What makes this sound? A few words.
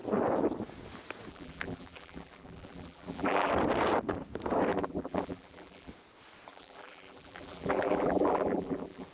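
skis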